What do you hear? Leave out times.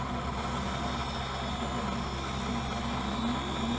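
Optical lens edger running steadily, its grinding wheel cutting the bevel onto the edge of a finished bifocal lens. A steady low hum, with a tone that wavers up and down in pitch as the lens turns against the wheel.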